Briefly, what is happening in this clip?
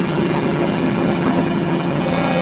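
Komatsu PC2000 mining excavator and haul truck diesel engines running with a steady drone whose pitch dips and rises as the engines take load.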